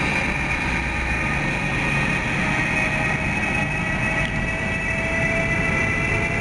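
Siemens EU44 'Husarz' (ES64U4 Taurus) electric locomotive pulling away from the station and passing close by, its traction equipment giving a steady whine over the low rumble of the train.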